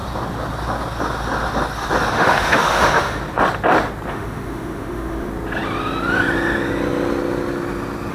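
A 1/8-scale brushless electric RC monster truck driving over a gravel track. Tyres crunch and clatter on the stones, building to the loudest clatter about three and a half seconds in, then the motor's whine carries on with a brief rise in pitch.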